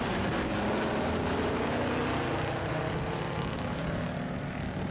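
A pack of stock pickup trucks racing, several engines running hard at once in a loud, steady drone that eases slightly near the end.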